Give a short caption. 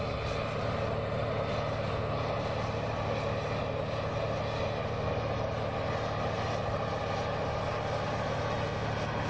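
John Deere 8R tractor's diesel engine running steadily under load as it pulls a tillage implement through the ground: a deep, even drone with no change in pitch.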